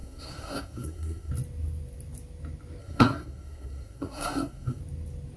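Kitchen knife cutting raw chicken breast into cubes on a wooden cutting board: quiet slicing with a few light knocks of the blade on the wood, the sharpest about three seconds in and another near the end.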